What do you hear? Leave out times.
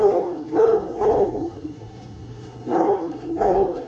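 Shelter dogs barking repeatedly in quick runs of barks with short pauses, with a few drawn-out sliding notes among them.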